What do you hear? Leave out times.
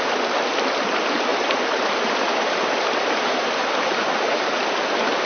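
Shallow rocky stream running and splashing over stones and small spills of white water, a steady, even rush with no change.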